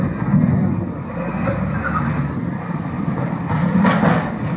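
Volvo wheel loader's diesel engine running steadily at work, with a brief noisy burst about four seconds in.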